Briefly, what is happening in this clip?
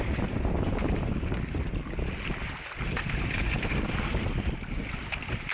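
Wind buffeting the microphone on an open fishing boat at sea.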